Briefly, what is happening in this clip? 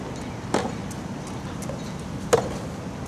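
Soft tennis rally.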